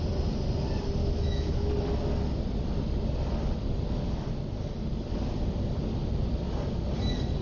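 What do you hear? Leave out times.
MTR K-stock electric train running at speed, heard from inside the passenger car: a steady low rumble of wheels on track.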